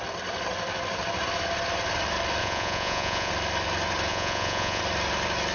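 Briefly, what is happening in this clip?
Consew CN2053R-1A industrial zigzag sewing machine sewing through fabric.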